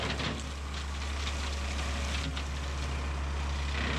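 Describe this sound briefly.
John Deere tractor's diesel engine running steadily under load, driving a side-mounted brush cutter that is chewing through roadside brush and small trees, with a scattering of crackles and snaps over the engine's drone.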